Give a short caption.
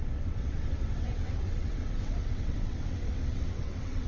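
Steady low rumble of a diesel passenger train idling at the platform.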